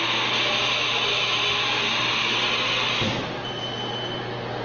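Haas TM-1 CNC mill running through its program: a loud steady hiss that cuts off abruptly about three seconds in with a low thump, leaving the machine's steady low hum.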